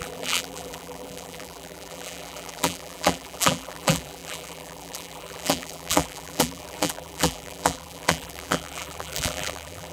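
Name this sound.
hatchet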